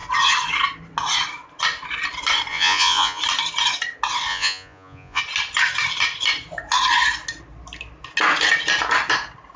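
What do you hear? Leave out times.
Metal spoon clinking rapidly against the inside of a ceramic mug while stirring rendang spice powder into water, in several runs of stirring with short pauses between.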